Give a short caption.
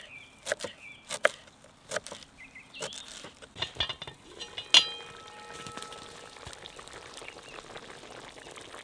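Metal clinks and knocks of a cooking pot's lid and utensils, a dozen or so sharp taps.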